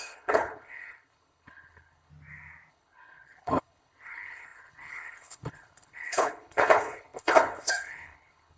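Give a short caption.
Crows cawing again and again, mixed with two clusters of sharp knocks and clinks from the aluminium mixing bowl as flour and egg are worked by hand.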